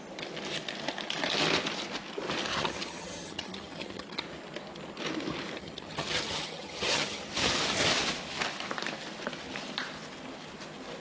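Irregular crinkling and rustling of plastic packaging, with a few short knocks, as fish is handled and coated in flour. The loudest rustles come about one and a half seconds in and again around six and a half to seven and a half seconds in.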